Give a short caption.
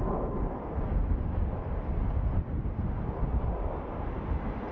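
Airbus A340-600 airliner climbing out after takeoff.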